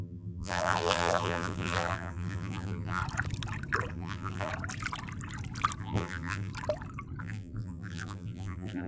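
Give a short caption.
Pond water gently lapping and dripping around a person moving neck-deep through it.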